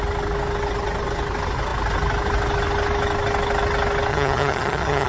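Heavy truck engines running in a container port yard: a loud, steady rumble with a single steady tone held over it.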